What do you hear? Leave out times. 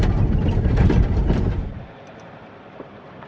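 Vehicle driving over a rough gravel track: a loud rumble of tyres on loose stones with rattling and clattering from the shaking vehicle.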